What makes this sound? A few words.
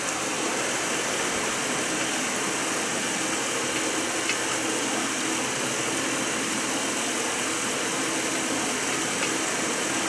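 machine noise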